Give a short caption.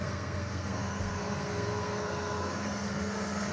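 Amphibious excavator's diesel engine running steadily with an even, low hum.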